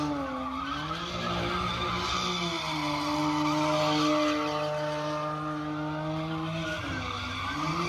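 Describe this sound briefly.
A car doing donuts, its engine held high in the revs and rising and falling as the throttle is worked, with the tyres squealing continuously against the pavement.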